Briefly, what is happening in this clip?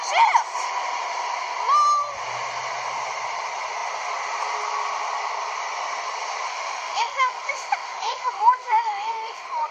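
Yellow NS double-deck electric train pulling out of the platform and gathering speed, its drive giving a whine that rises slowly in pitch.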